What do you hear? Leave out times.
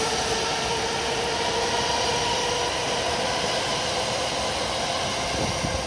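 W7 series Shinkansen pulling away from the platform, its traction motors giving a rising whine as it gathers speed over the rush of the passing cars.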